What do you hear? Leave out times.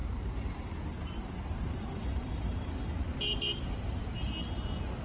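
Steady low traffic rumble from a jammed highway.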